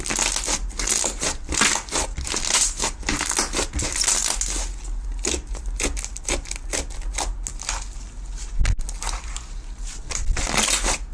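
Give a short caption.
Thick orange slime being stretched, folded and pressed by hand, giving bursts of sticky crackling and small pops.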